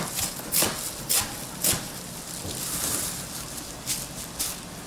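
Knife chopping pig's trotters (jokbal) on a cutting board: a run of sharp chops about half a second apart in the first two seconds, then two fainter knocks about four seconds in.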